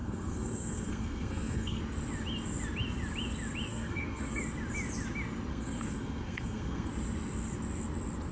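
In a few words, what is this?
cardinal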